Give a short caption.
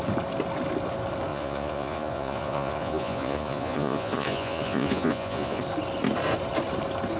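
Steady electric motor hum on a bass boat, a single even tone over wind and water noise.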